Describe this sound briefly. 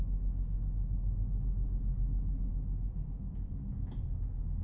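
Heavy, steady low rumble of a ship underway in strong wind.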